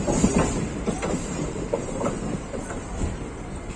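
Indian Railways passenger coaches running on a curve, heard from an open coach door: a steady rumble with irregular clattering of the wheels over the rail joints, loudest in the first second and a half.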